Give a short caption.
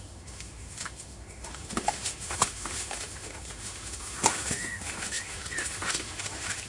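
Arctic wolves whining in short, high, bending squeaks.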